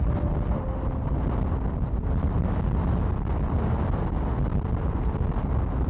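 Strong wind buffeting the microphone: a loud, low rumble that surges and eases in gusts.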